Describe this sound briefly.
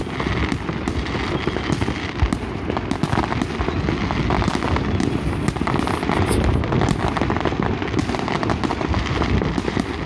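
Fireworks display: a dense, continuous barrage of bangs and crackling from shells bursting.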